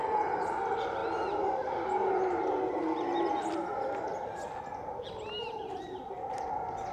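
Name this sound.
howler monkey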